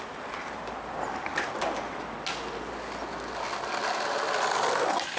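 Skateboard wheels rolling on concrete, growing louder over the last second or so as the board approaches, with a few sharp clacks of the board, the loudest about five seconds in.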